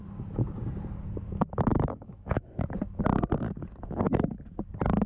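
Power wheelchair's drive motors humming steadily, with a run of irregular knocks and rattles from the chair-mounted camera being handled, starting a little under one and a half seconds in.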